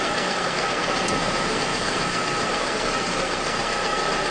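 Vehicle engine idling: a steady hum with a fast, even ticking over it.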